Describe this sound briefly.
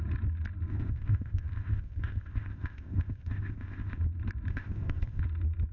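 Wind buffeting and road vibration on a GoPro Hero 2 mounted on a moving bicycle's seat post, a loud, steady low rumble.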